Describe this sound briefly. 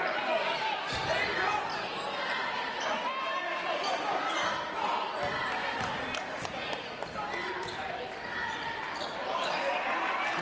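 Sounds of a basketball game in a gym: crowd chatter, a ball bouncing on the hardwood floor and players' footfalls.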